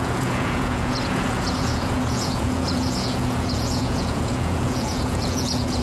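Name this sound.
bird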